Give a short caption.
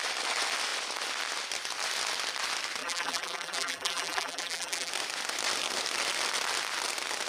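Strings of firecrackers going off in a dense, unbroken crackle of rapid pops.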